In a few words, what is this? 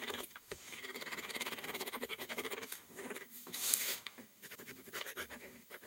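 ballpoint pen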